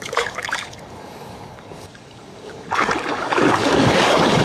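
A sharp click near the start, then water splashing and sloshing that starts about three seconds in and grows louder.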